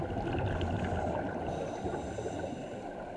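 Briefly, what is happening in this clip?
Scuba divers heard underwater: regulator breathing and exhaled bubbles gurgling and rumbling.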